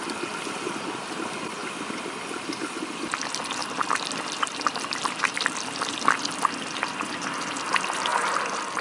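Stew simmering in a cast iron pot over a wood fire: a steady bubbling hiss with small scattered pops and crackles, more of them from about three seconds in.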